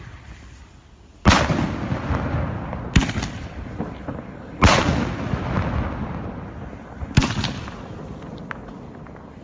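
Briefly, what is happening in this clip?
Homemade firework shells fired one after another.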